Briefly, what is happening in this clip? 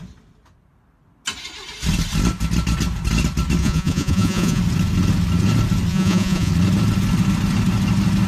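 1970 Chevrolet Camaro engine cold-started: two short cranking tries don't keep it running.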